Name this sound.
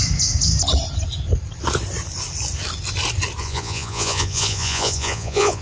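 chirping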